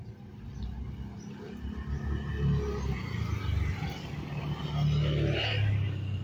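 A motor vehicle passing close by on the road. Its engine sound builds for several seconds, is loudest about four and a half to five and a half seconds in, then fades away.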